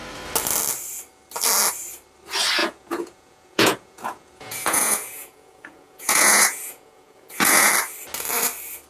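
A series of about a dozen short scraping and rubbing strokes, irregularly spaced and each cutting off to silence.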